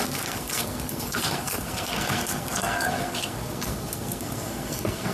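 Crunchy slime being pressed and poked with fingertips, giving faint, irregular crackling clicks.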